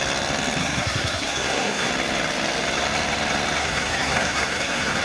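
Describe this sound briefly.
Fermec backhoe loader's diesel engine idling steadily, with people's voices over it.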